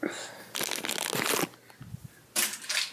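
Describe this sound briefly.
Crinkling and rustling of snack packaging being handled while rummaging for food.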